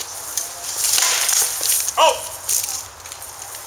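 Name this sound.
sword fighting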